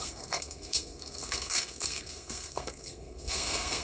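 Plastic wrapping being torn and crinkled off a DVD case, with a few sharp clicks and a longer rustle near the end.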